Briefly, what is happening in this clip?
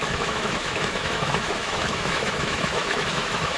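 A small mountain creek running and splashing over rocks: a steady rush of water that jumps in loudness and tone abruptly several times.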